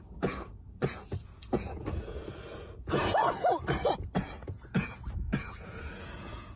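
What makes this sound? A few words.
cough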